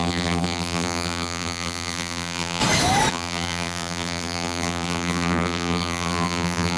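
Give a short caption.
Forest bird chorus: many small birds chirping and twittering over a steady background hiss, with a few slow gliding whistles.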